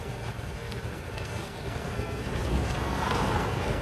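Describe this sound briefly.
Isuzu Erga Mio bus's inline-six diesel engine running under way, heard from inside the passenger cabin along with road noise.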